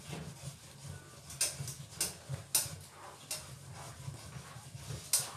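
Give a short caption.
Wooden spatulas stirring and scraping thick, sticky ube halaya and brown-sugar coconut mixture in two frying pans, a rough scraping noise broken by many small knocks of spatula on pan.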